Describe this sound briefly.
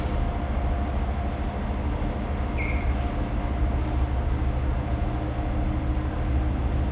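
Engine of the vehicle towing a travel trailer, running steadily at low revs as it backs the trailer in slowly.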